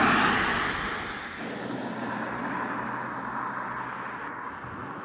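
Outdoor road noise as a bike race passes: a loud rush of sound that drops abruptly about one and a half seconds in to a quieter, steady background with a low hum.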